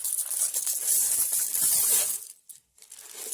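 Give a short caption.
A large heap of buttons being poured out of a container, spilling and clattering against one another in a long, dense rush.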